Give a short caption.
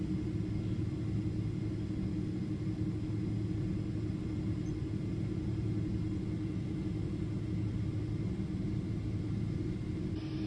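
Boeing 777-200ER jet engines and airflow heard from inside the economy cabin: a steady, loud rumble with a constant low drone.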